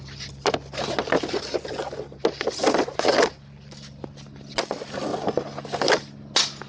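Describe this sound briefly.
Ice hockey pucks being shot one after another with a Bauer AG5NT composite stick off a plastic shooting pad: the blade scrapes the pad and cracks against each puck.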